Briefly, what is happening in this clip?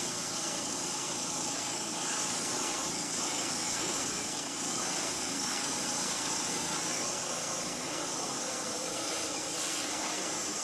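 A motor running steadily, a constant drone with a hiss over it, unchanging throughout.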